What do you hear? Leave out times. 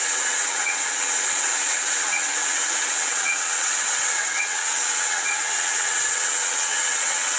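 Jaipan Fruitica mixer grinder's motor running at high speed with a steady high whine, grinding whole raw cumin seeds in the small stainless steel dry-grinding jar. This is the first coarse breaking stage of the seeds.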